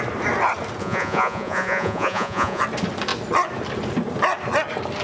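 A yard full of sled dogs barking, yipping and whining together in an excited chorus, many overlapping short calls with no let-up.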